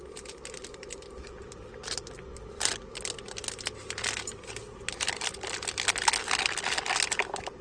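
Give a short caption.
Plastic packaging of an instant udon noodle bowl being torn open and crinkled as it is unwrapped and its packets handled.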